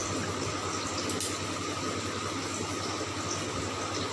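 Steady background hiss with a faint low hum and a thin steady whine, broken once by a single short click about one and a half seconds in.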